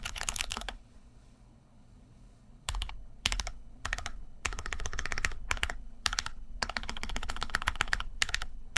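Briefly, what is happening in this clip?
Typing on a compact, top-mounted aluminium-plate Dalco 959 Mini mechanical keyboard with lubed Cherry Hirose Orange switches and Cherry-profile keycaps: a quick, continuous clatter of keystrokes.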